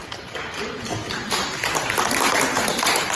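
Scattered hand clapping from a small congregation, swelling over a couple of seconds and dying away near the end.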